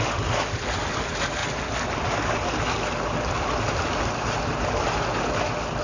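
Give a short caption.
Volvo Penta KAD42A marine diesel running steadily.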